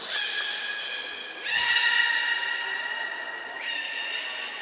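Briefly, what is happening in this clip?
Beluga whale calling in air.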